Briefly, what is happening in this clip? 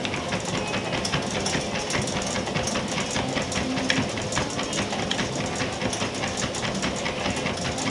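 Dog treadmill running steadily, its belt and rollers making a continuous mechanical hum with a rapid rhythmic clatter as a dog trots on the belt.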